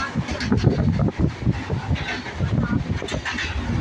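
A freight train of goods wagons rolling past close by: a steady, irregular rumble of steel wheels running over the rails. People's voices are heard over it.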